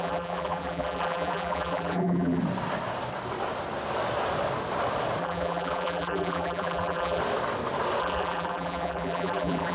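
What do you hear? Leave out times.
Boat-chute water ride: steady rushing water in the wooden flume as the boat travels along it, with an ongoing clickety-clack rattle and a few louder knocks.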